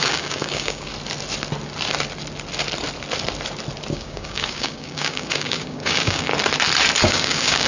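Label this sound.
cling film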